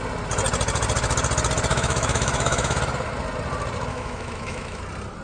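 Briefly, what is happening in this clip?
Diesel tractor engines running hard under load as a Mahindra 255 DI pulls a stuck Sonalika tractor and its overloaded trolley through mud.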